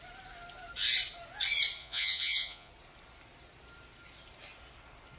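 Four harsh, rasping animal calls in quick succession, starting about half a second in.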